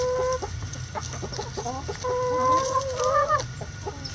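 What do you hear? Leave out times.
Backyard chickens clucking.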